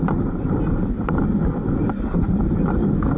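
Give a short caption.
Historic train running: a steady rumble with wind on the microphone and short, sharp clicks at irregular intervals.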